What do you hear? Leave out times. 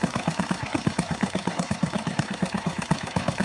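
1941 Briggs & Stratton Charger single-cylinder engine running on the bench with a steady beat of distinct firing pulses.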